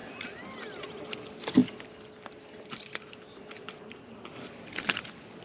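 Scattered light knocks and clicks of handling aboard a bass boat, with a faint steady hum through the middle.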